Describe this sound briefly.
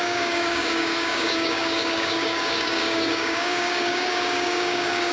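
Vitamix blender running steadily as it purees gazpacho, a loud motor whine over the churning of the soup.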